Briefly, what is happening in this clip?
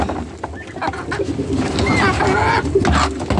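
Domestic hens clucking and crooning in short calls as they crowd around feed, with a few dull thumps close by late in the clip.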